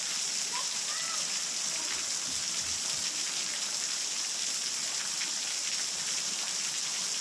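Low-flow waterfall: a thin fall of water splashing onto rock, heard as a steady high hiss with fine pattering, much like rain.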